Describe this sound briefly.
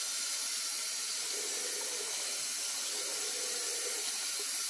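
Tap water running steadily into a shallow white basin and flowing down the drain, an even rushing noise that does not change.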